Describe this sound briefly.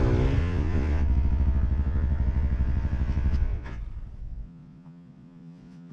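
Honda CRF dual-sport motorcycle's single-cylinder four-stroke engine running under way, heard from on board.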